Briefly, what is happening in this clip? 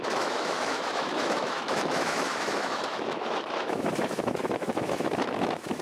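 Strong wind blasting straight onto the microphone: a loud, rough rush with no steady tone.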